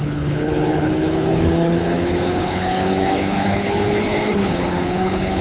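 Onboard sound of a 1972 Winkelmann Formula Ford's 1.6-litre Ford Kent four-cylinder engine at full throttle, climbing steadily in pitch as it pulls through a gear, then dropping sharply with an upshift about four seconds in before pulling again.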